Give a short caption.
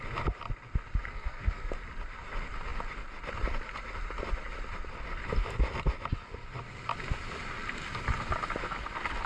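Mountain bike riding down a rough trail: tyres rumbling and the frame, chain and parts rattling, with frequent sharp knocks as it rolls over grid paving blocks, wooden boardwalk slats and dirt. Wind noise on the microphone runs underneath.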